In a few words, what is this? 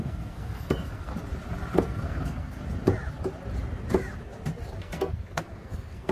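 knife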